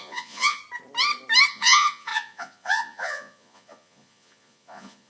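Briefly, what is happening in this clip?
Three-week-old Redbone Coonhound puppies crying.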